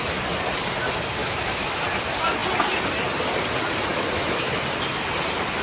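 Heavy rain and strong wind in a storm, a loud steady rushing that does not let up.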